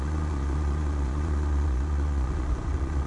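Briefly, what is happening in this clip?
Volkswagen Amarok pickup driving off-road: a steady low engine and drivetrain rumble.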